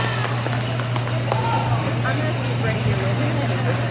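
Indoor gym ambience: overlapping chatter of players and spectators over a steady low hum, with a few sharp knocks of a volleyball being struck or bouncing.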